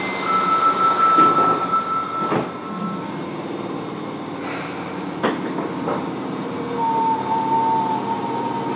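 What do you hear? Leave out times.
Fukuoka City Subway 1000N series train heard from inside the car while running.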